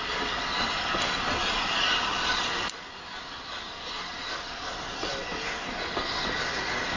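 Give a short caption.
A rake of vintage teak passenger coaches rolling past close by, steel wheels running on the rails with a steady rumbling haze.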